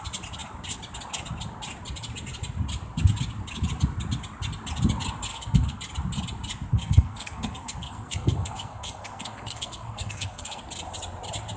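A flock of grackles in the trees overhead keeps up a dense, rapid clicking and chattering. Wind buffets the microphone with irregular low thumps.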